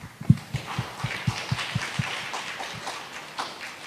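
Audience applauding in a hall, with a run of soft low thumps about four a second in the first half.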